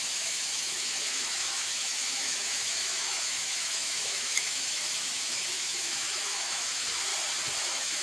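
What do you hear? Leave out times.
Steady, even hiss of rushing water from a waterfall.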